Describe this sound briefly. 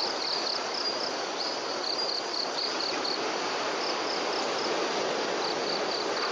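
Insects chirping in rapid, evenly pulsed high trills that run on without break.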